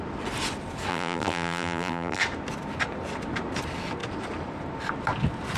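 Foam tail-plane halves of an RC model plane being handled and pushed together onto their joining rod: scattered light rubs and clicks, with a cluster of louder rubbing and knocks near the end.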